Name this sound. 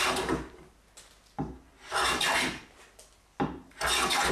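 hand plane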